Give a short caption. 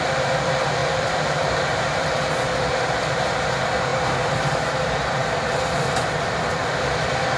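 Electric convection oven's fan running with a steady whir and hum.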